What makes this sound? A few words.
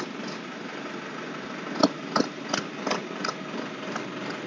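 tool handling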